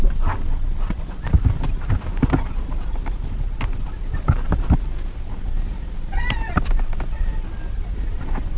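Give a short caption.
Computer keyboard typing in scattered keystrokes and clicks while CSS code is entered.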